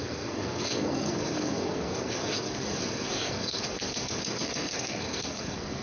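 A Boston terrier puppy playing on a concrete patio with a dangling toy spider: light, sharp clicks and taps on the concrete. They come in a quick run of about four a second starting about halfway through, with a few more near the end.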